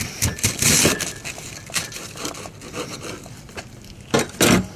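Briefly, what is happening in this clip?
A large kitchen knife chopping a head of cabbage on a wooden cutting board: irregular sharp cuts and knocks on the board with crisp crunching of the leaves.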